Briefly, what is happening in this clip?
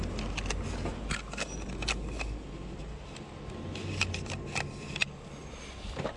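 Street sound of a car going past.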